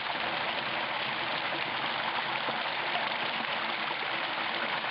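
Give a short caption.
Rainwater runoff rushing in a steady splashing sheet over stone slabs and cascading down a small ledge.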